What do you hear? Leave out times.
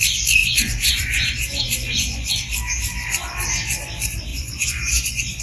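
Toothbrush scrubbing a pet macaque's teeth.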